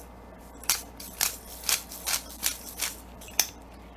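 Hand-cranked black pepper grinder twisted over a bowl, giving a run of about seven short crunching grinds, roughly two a second, as the peppercorns are cracked.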